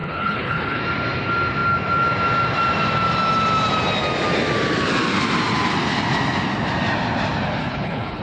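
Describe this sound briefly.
Boeing 737 MAX's CFM LEAP-1B turbofan engines at takeoff power on the takeoff roll and climb-out: a jet rumble with a high fan whine that grows steadily louder as the airliner approaches.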